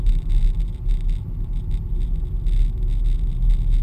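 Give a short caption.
A car driving along a country lane, heard from inside the cabin: a steady low rumble of engine and tyre noise.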